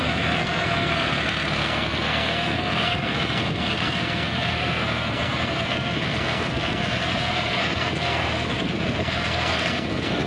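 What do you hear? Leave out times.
John Deere 5050D tractor's three-cylinder diesel engine running steadily, with a higher whine that wavers slightly in pitch.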